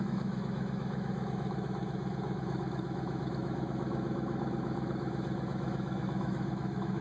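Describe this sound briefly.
Pickup truck engine idling steadily.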